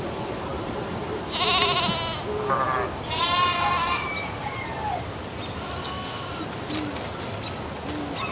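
Sheep and lambs bleating: three quavering bleats about one to three and a half seconds in, the first the loudest. Short bird chirps are scattered through the rest, and the sound fades out at the end.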